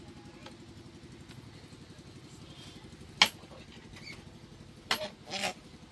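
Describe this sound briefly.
Small engine running steadily at idle.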